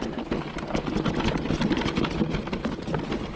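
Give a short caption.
Electric mountain bike ridden over a dirt and rock forest singletrack: tyre noise over the ground with frequent irregular knocks and rattles from the bike as it rolls over bumps, and the loudness rising and falling with the terrain.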